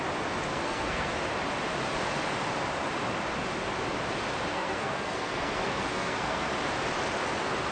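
Jet airliner engines making a steady rushing roar, even throughout.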